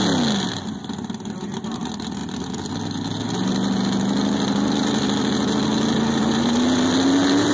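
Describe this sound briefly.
Mud-racing car's V8 engine running hard through a mud pit, its pitch climbing in steps.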